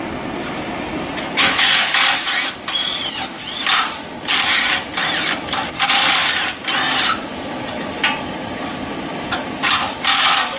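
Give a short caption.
Ratchet wrench working fasteners in repeated bursts of ratcheting, in four spells separated by short pauses.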